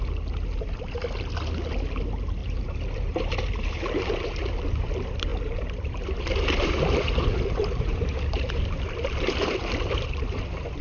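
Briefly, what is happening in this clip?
Small waves lapping and splashing against shoreline rocks, over a steady low rumble.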